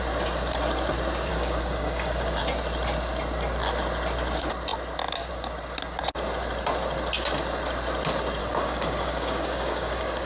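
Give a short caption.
Baking paper crinkling and rustling in irregular bursts as a raw pizza base on it is handled and pressed onto the grill tray.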